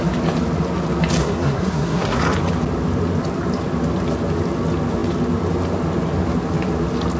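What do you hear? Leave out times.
A large pot of yukgaejang boiling hard: steady bubbling over an even, low hum.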